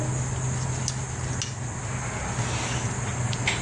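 Steady low hum in the background with a few faint, light clicks as the small metal carburetor parts are turned over in gloved hands.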